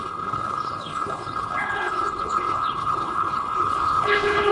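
Distant approaching train, growing steadily louder, sounding its horn in short blasts: one brief blast about one and a half seconds in and a longer one near the end. A steady high hum runs underneath.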